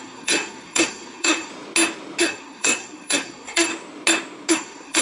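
Ball-peen hammer forging a small piece of heated steel held in bolt cutters on a rusty steel block used as an anvil. A steady run of about a dozen blows, roughly two a second, each ringing briefly.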